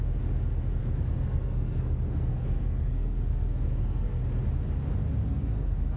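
Steady low drone of a car ferry's engines, with wind buffeting the microphone and a rush of sea water.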